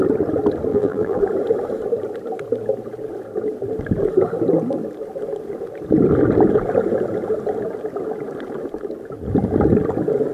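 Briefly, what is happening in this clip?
Scuba divers breathing through regulators underwater.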